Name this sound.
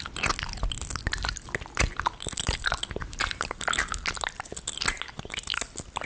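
hairbrush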